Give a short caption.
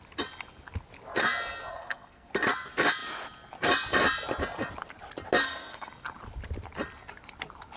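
Pit bull–German shepherd mix dog eating raw meat from a stainless steel bowl: irregular metallic clanks and clinks as its mouth knocks the bowl, with softer chewing between them.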